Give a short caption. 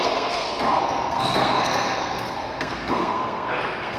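Racquetball rally.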